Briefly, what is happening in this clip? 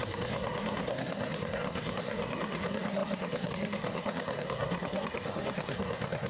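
John Deere two-cylinder tractor engine running steadily under load as the tractor drags a sled of concrete blocks.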